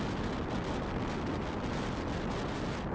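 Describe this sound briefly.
Steady rush of wind buffeting the microphone at the open window of a moving bus, with the bus's engine and road noise beneath it.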